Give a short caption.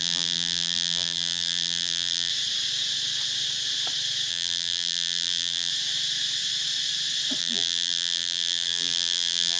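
A steady, dense chorus of insects: an unbroken high-pitched drone on several pitches at once.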